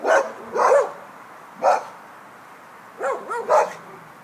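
Wheaten puppy yapping: about six short, high barks, three spaced out over the first two seconds and a quick run of three a little past the middle.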